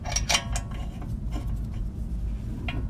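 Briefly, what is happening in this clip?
Irregular metal clinks and clanks of an Acura MDX front brake caliper and its bolts being handled and fitted back over the rotor, coming in a few short clusters.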